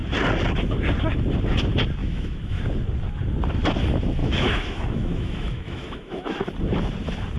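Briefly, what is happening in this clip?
Heavy wind buffeting an action camera's microphone as a snowboarder rides fast through deep powder, with the rushing hiss of the board and snow spray surging at each turn.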